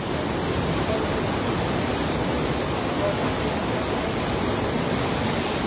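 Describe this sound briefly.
Fast-flowing, turbulent canal water rushing as a steady noise.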